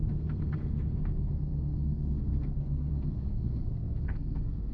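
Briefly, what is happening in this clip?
Mercedes Actros truck's diesel engine pulling steadily, heard from inside the cab, with frequent short rattles and knocks from driving a rough quarry track.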